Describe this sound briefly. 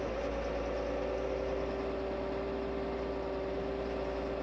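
Solaris Urbino 15 city bus under way, heard on board: its engine and drivetrain hum and whine, the pitch rising and falling slowly with road speed, over a steady low rumble.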